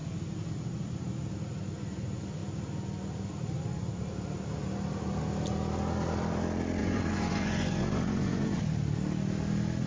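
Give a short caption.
Road traffic: a steady engine rumble with several motor vehicles passing, each rising and falling in pitch as it goes by.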